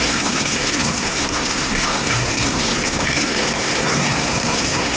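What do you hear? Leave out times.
Water running continuously, a steady even rush with small splashes scattered through it.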